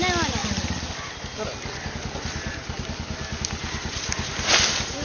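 Outdoor background noise: a steady hiss with a low, rapid throbbing underneath. A person's voice is heard briefly about half a second in, and a louder rush of noise comes near the end.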